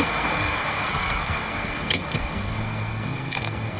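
Plastic clicks as an electrical plug is pushed into a GFCI outlet and a DeWalt battery charger is handled: a small click at the start and a sharp, louder click about two seconds in. A low steady hum comes in during the second half.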